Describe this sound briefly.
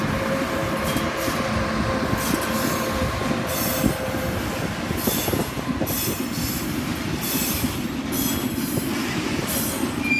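A freight train passing over a level crossing: the locomotive goes by first.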